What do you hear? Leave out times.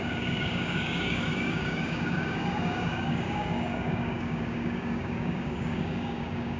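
Trinity Railway Express diesel locomotive drawing its commuter train in, a steady low engine drone.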